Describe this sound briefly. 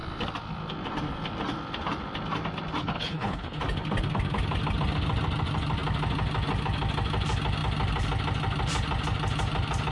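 An outrigger fishing boat's inboard engine running with a steady stroke rhythm.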